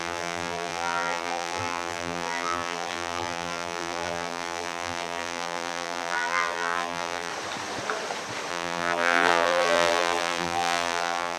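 Steady rush of running water, with a louder splash about nine and a half seconds in as a polar bear plunges into its pool.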